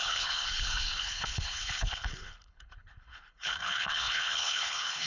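Milwaukee cordless electric ratchet running in two bursts, backing out the upper intake plenum bolts. Its whine runs for about two and a half seconds, winding down as the trigger is released, with a few sharp knocks near the middle. It starts again about three and a half seconds in.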